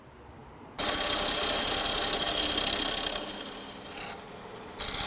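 A hand-held gouge cutting a spinning wooden bowl blank on a wood lathe: a loud, hissing shaving noise that starts suddenly about half a second in and eases off after a couple of seconds. A second cut starts near the end.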